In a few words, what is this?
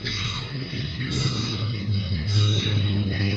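kitten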